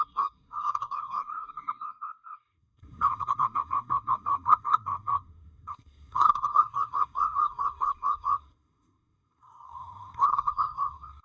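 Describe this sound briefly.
Zebra doves (perkutut) singing.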